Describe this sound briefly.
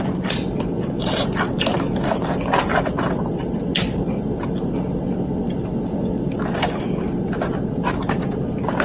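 Close-miked mouth-closed chewing of loaded tortilla-chip nachos.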